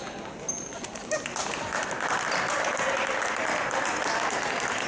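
Scattered applause and clapping from a small crowd of spectators, building about half a second in and dying away near the end.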